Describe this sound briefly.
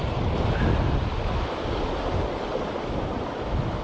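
Fast river water rushing over rocks.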